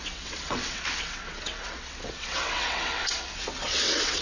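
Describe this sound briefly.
Close-miked eating: biting into and chewing a large piece of cooked meat on the bone, wet smacking and tearing sounds.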